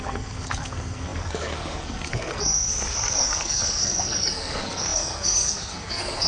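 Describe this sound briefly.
Water lapping and splashing against a sea kayak's hull as it is paddled, with scattered light knocks.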